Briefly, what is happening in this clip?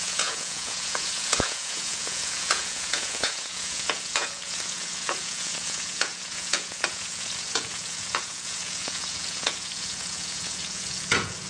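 Oil sizzling in an aluminium wok as sliced garlic, onion, tomato and okra sauté, with a metal spoon clinking and scraping against the pan at irregular intervals.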